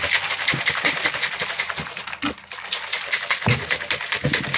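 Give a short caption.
Plastic shaker cup of G Fuel drink mix being shaken hard.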